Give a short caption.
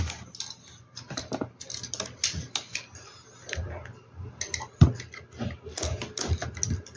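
Unboxing: tape and a box seal being torn, with cardboard packaging and paper rustling and crinkling as it is handled. The sound comes in irregular bursts of tearing and rustling with short pauses between them.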